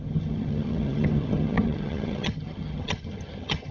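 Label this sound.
hammer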